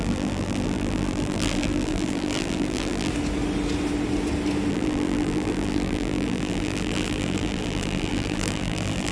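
Steady low mechanical hum with a constant drone that fades near the end, and a few faint clicks.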